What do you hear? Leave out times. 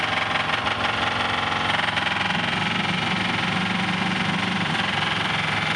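Trench roller compactor's engine running steadily as the machine drives across gravel.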